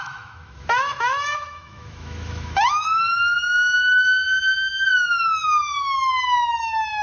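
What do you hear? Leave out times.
Police siren sounding.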